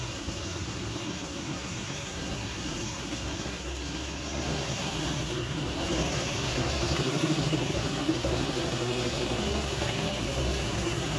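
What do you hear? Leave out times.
Komatsu WA270-7 wheel loader's diesel engine running steadily while the machine moves and raises its boom.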